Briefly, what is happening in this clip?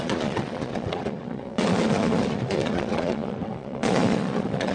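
Fireworks display.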